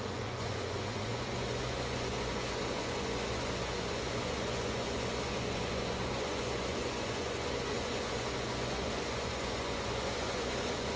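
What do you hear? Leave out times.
Cessna 152's four-cylinder Lycoming engine and propeller heard inside the cockpit, running steadily.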